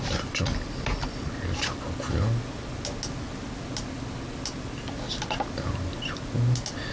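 Scattered clicks of a computer mouse and keyboard, the loudest about a second in, over a steady low hum of room or computer noise.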